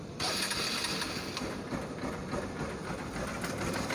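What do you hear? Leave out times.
Hero Xtreme 200S's single-cylinder engine running at idle, picked up close to the cylinder head.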